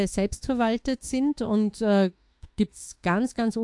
Innstraße, Innsbruck, Österreich - Speakers Corner: Elke Rauth Publisher of dérive.at
Innsbruck, Austria, 15 June 2018